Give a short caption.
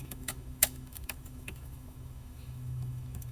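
Irregular sharp clicks and knocks as a metal hive tool prys and scrapes at the wooden frames and wax comb of a beehive, over a faint steady low hum.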